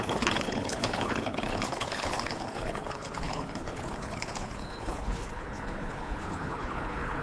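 City street background noise: a steady wash of traffic with scattered light clicks and knocks.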